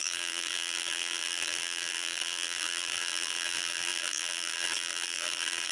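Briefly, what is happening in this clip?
Electric hand mixer starting up and running steadily, its twin beaters whisking eggs and powdered sugar in a glass bowl.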